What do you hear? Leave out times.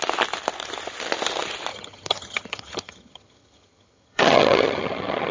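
AR-15 pistol firing two 5.56 rounds.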